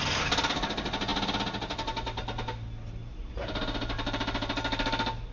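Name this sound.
jackhammer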